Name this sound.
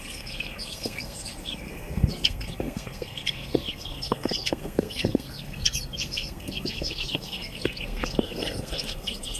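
sparrow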